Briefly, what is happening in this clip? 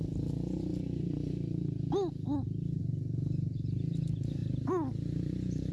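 Coucal calling.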